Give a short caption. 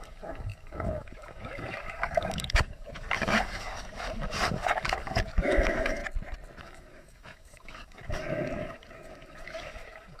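Muffled splashing and bubbling of water around a camera held just under the surface among swimming snorkelers, with irregular knocks against the camera.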